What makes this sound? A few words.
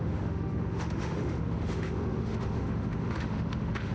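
motor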